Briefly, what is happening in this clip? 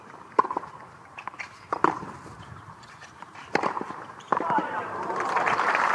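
A long tennis baseline rally on a hard court.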